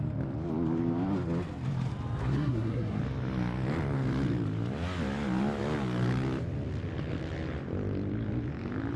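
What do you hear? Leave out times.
Several single-cylinder motocross bikes racing past, their engines revving up and down with the throttle and gear changes and overlapping one another.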